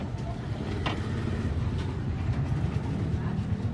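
Steady low rumble of street traffic, with a faint click about half a second in.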